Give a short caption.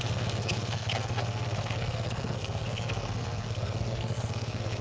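Quad ATV engine running steadily at low speed, a constant low hum. Short faint high squeaks come through over it now and then.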